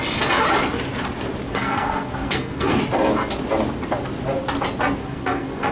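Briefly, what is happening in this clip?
Classroom during group work on a problem: scattered soft clicks and rustles from pens, paper and desks, with indistinct murmuring of students talking among themselves.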